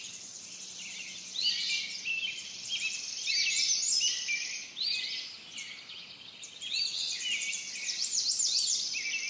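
Birds chirping and whistling in many short, overlapping calls over a steady high insect trill.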